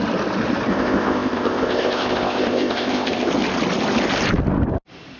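Loud, steady rush of falling water from a waterfall, with wind buffeting the microphone. Near the end the hiss thins and a low rumble swells, then it cuts off suddenly.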